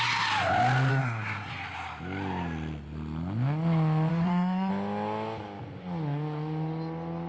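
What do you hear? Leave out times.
Rally car's engine revving hard as it passes close and drives off, the note dropping and climbing again several times as it lifts, brakes and changes gear.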